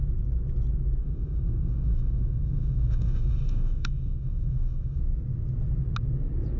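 Steady low rumble of a car's engine and tyres heard from inside the cabin while driving on a road, with two short sharp clicks a couple of seconds apart.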